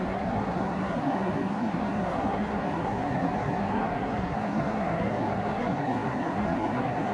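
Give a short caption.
Steady running noise inside a Finnish Dm7 'Lättähattu' diesel railbus travelling at speed.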